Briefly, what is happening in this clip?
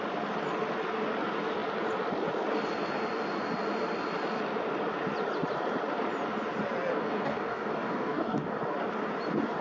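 Steady outdoor rumble of distant heavy machinery.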